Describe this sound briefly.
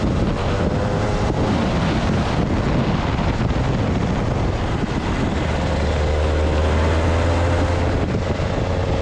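Two-stroke kart engine heard onboard at racing speed, its revs climbing and dropping again and again as the kart accelerates and slows through the corners.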